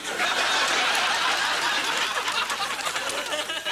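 Studio audience laughing and applauding. It is a dense wash that swells just after the start and eases off toward the end.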